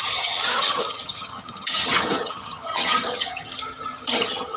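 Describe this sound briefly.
Chicken pieces in a thick masala marinade being stirred with a spoon in a bowl: wet squelching and scraping in irregular bursts.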